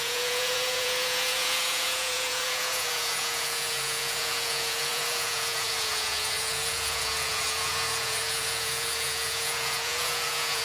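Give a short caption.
Handheld angle grinder with an abrasive sanding disc shaping a wooden knife handle. The motor runs steadily with a constant whine that wavers slightly as the disc is pressed in, over a continuous rasping of the disc on the wood.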